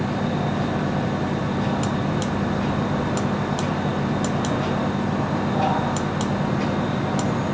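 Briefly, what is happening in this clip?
A steady low hum under a hiss, with faint, irregular ticks scattered through it.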